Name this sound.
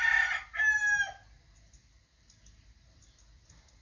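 rooster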